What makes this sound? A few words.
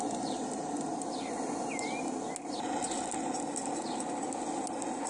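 blowtorch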